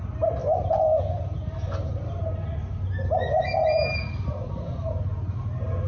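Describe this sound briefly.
Dove cooing in low, soft phrases.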